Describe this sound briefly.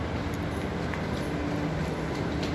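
Delhi Metro train running in the station: a steady rumble with a low hum that comes and goes, and a few light clicks.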